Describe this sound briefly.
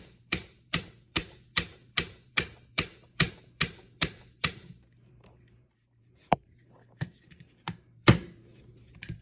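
A small hammer tapping a pin into a Taurus TH9 pistol frame.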